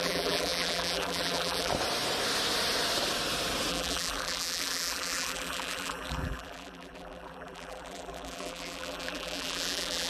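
High-output propane wok burner running under a wok of sizzling chicken and zucchini stir-fry: a steady, loud hissing rush. About six and a half seconds in there is a thump, and the sound drops sharply, then slowly swells back up.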